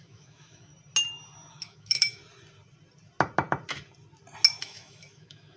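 A spoon clinking against cut-glass dessert cups as crumbs are spooned into them. There are single light strikes with a brief glassy ring, and a quick run of four taps about halfway through.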